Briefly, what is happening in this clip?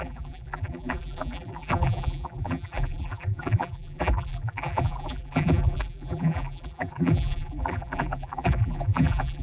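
Water slapping against a kayak's hull on a choppy sea, with irregular knocks and splashes at no steady rhythm.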